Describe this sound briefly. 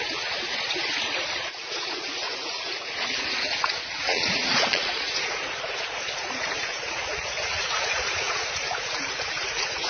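Shallow river water flowing and rippling steadily, a continuous rushing hiss.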